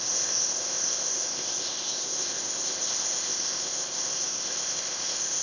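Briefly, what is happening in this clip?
Dental handpiece running steadily as it polishes leftover bracket glue off the teeth after braces removal, with a steady high hiss of air and water spray and a suction tube in the mouth.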